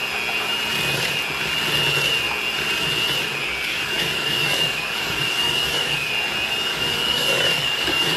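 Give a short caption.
Electric hand mixer running steadily, its beaters working crushed Oreos into cream cheese in a bowl, with a high motor whine.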